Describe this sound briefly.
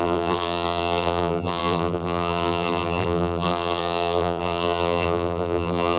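Radio-controlled model tank with plastic motor and gears running.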